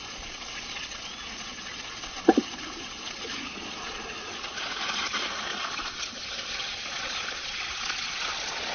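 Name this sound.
running water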